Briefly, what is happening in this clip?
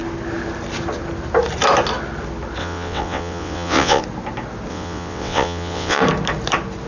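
Screwdriver working a worm-drive hose clamp on a rubber fuel hose at a steel gas tank: scattered sharp metal clicks and knocks, several of them in quick pairs.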